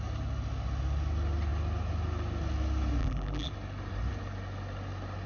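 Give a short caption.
Heavy earthmoving machine's diesel engine running steadily.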